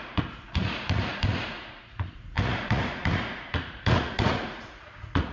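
Hammer tapping a new double-spring oil seal into its bore in a 241 DLD transfer case cover, about three light, sharp taps a second, working around the seal to drive it in evenly until flush.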